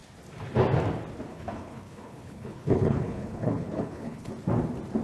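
Wind buffeting the microphone, an uneven rushing noise with strong gusts about a half, two and a half and four and a half seconds in.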